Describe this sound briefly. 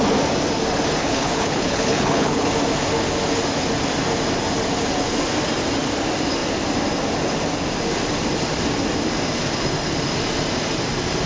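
Jet engines of F/A-18 fighters running on an aircraft carrier's flight deck.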